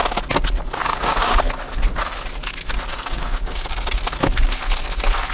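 Scissors cutting open a plastic bubble mailer, then the plastic packaging and bubble wrap crinkling as they are handled: faint, irregular rustles and sharp little ticks.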